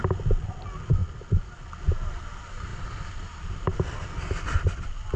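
Wind buffeting the microphone: a gusty low rumble broken by irregular thumps and knocks.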